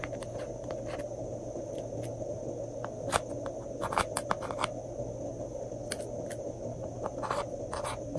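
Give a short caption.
Metal spatula scraping and tapping pressed eyeshadow out of the pans of a makeup palette: irregular sharp clicks and scratches over a steady faint hiss.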